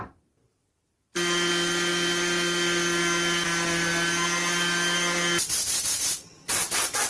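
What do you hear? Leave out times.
Light handling and rubbing of wooden signs.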